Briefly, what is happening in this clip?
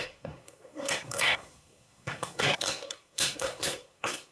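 Small magnetic balls clicking and clacking in quick, irregular bursts as blocks of them are snapped together, pulled apart and set down.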